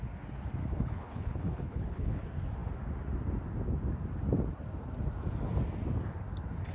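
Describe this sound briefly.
Road traffic.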